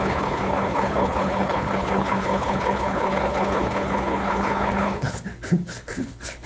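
Small portable electric sewing machine running steadily as it stitches fabric, with a constant motor hum, then stopping suddenly about four and a half seconds in. A few short knocks follow near the end.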